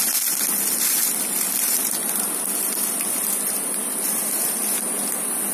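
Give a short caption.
Footsteps crunching and rustling through dry bamboo leaf litter.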